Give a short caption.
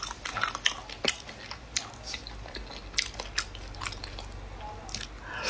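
Close-up eating of sweet-spicy Thai-style shrimp: repeated biting and crunching with chewing in between, irregular, with several louder bites.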